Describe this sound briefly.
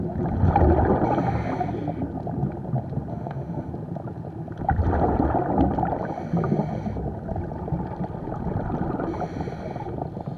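Scuba diver breathing through a regulator underwater.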